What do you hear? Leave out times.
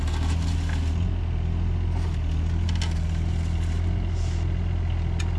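An engine idling steadily with a constant low hum.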